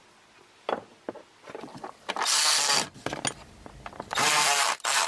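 Milwaukee cordless electric ratchet running in short bursts as it drives in a hip striker latch bolt. There is a single click about half a second in, then two main runs about two and four seconds in, with a few brief blips just after.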